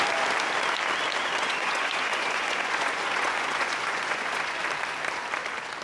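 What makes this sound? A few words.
audience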